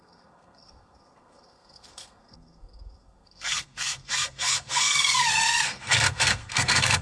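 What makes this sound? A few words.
drill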